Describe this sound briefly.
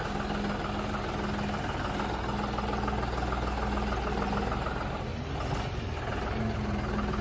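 John Deere 5210 tractor's three-cylinder diesel engine running steadily as the tractor is driven slowly.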